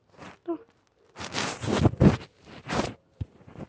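Bursts of rustling handling noise from plush toys and fabric rubbing close against the microphone, loudest for about a second near the middle and once more shortly after.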